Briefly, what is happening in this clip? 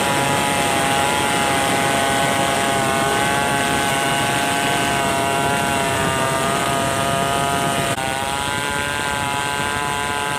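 Stihl 070 two-stroke chainsaw running at high revs while cutting wood, its pitch wavering slightly under load.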